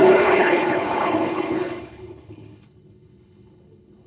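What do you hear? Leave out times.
Toilet flushing.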